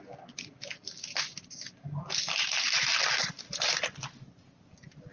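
Hockey card pack wrapper being torn open and crinkled by hand: a few short crackles, then a couple of seconds of dense crinkling starting about one and a half seconds in.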